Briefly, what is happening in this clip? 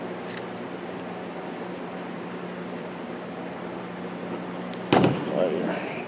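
Steady low machine hum.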